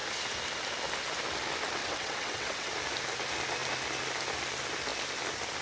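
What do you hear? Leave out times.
Steady, fairly heavy rain falling on the woods, with a few sharper drop hits.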